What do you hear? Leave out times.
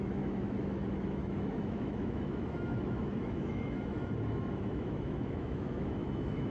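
E5 series Shinkansen standing at the platform, its onboard equipment humming steadily.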